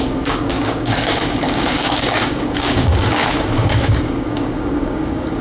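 Crackling and clicking of a clear plastic bag around a graded card slab as it is handled, with a quick run of small crinkles early and two dull knocks about three and four seconds in.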